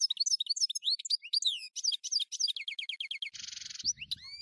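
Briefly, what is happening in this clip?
Algerian goldfinch (European goldfinch) singing.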